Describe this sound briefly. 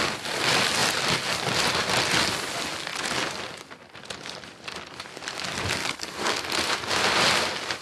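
Wood shavings shaken and poured out of a plastic-wrapped bale onto a coop floor.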